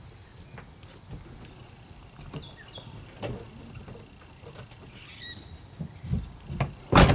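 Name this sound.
truck engine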